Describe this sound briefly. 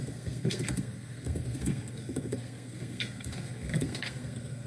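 Typing on a computer keyboard: irregular keystrokes with short pauses between them, over a steady low hum.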